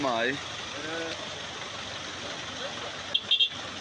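Engines of a road traffic jam running and idling in floodwater, a steady noise bed under people talking. A quick run of three or four sharp sounds comes about three and a half seconds in.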